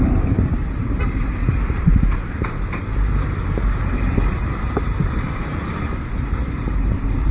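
Motorcycle engine running at low speed in slow, congested street traffic, with the rumble of cars and trucks close around it. Two brief louder thumps stand out, one at the start and one about two seconds in.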